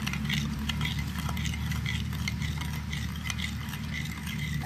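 Metal spoon stirring chili dipping sauce in a ceramic bowl: light, irregular clinks and scrapes of metal on ceramic, over a low steady hum that cuts out near the end.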